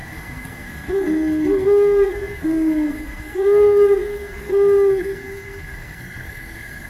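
Zebra dove cooing: a run of soft, rounded coo notes from about a second in until about five and a half seconds in, alternating between a lower and a slightly higher pitch. A faint steady high hum runs underneath.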